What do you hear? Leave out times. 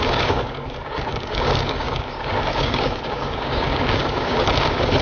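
RC car driving hard over grass and dirt, its motor and drivetrain running under a loud, dense rush of tyre and body noise.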